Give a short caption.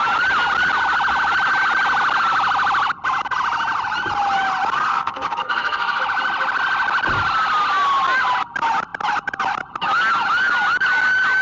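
Police sirens wailing, several overlapping.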